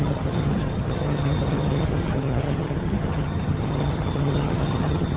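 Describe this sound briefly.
Steady wind rush on the microphone over the rumble of a car driving, with a faint, thin high tone that comes and goes.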